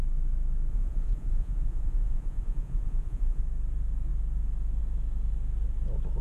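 Steady low rumble inside the cabin of a Mercedes-Benz C180 CGI at a standstill, its 1.8-litre turbocharged petrol four-cylinder idling.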